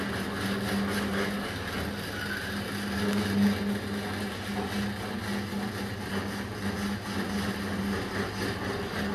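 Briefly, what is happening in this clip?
Motor-driven cabbage shredding machine running with a steady hum, while whole cabbage heads are pushed against its cutter and sliced into fine shreds.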